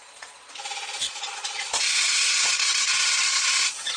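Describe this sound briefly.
Paintless dent repair on a car door panel.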